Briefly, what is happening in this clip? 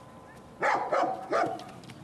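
German Shepherd barking in four quick bursts of rapid barks, the first and last bursts the longest.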